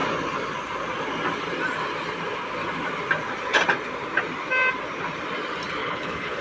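JCB 3DX backhoe loader's diesel engine running steadily while it digs, with a few sharp knocks from about three to four seconds in and once more near the end. A short vehicle horn toot about four and a half seconds in.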